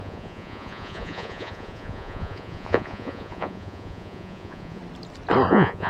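A hooked bass splashing at the side of the boat as it is swung up out of the water, about five and a half seconds in. Before that there is a steady low hum and two sharp clicks.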